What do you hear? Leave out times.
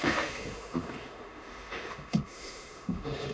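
A few light knocks and handling sounds.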